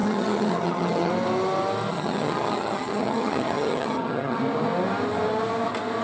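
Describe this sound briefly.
Several mini figure-8 race cars' engines revving at once as they lap, their overlapping engine notes rising and falling continuously.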